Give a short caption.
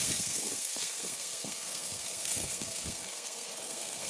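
Fish fillets frying in a Lodge cast-iron skillet: a steady sizzling hiss with many small crackles and pops.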